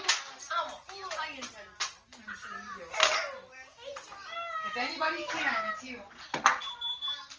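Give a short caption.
Several young children chattering and calling out over one another, with a few sharp knocks scattered through.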